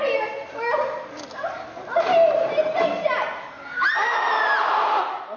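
Children's voices shouting and crying out without clear words, with a held shout about two seconds in and a long high-pitched scream about four seconds in.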